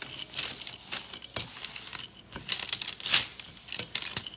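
Wooden rolling pin rolling out soft pie dough on a floured counter: irregular scraping, rustling strokes, with one sharp knock near the end.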